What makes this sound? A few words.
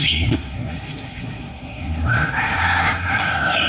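chicken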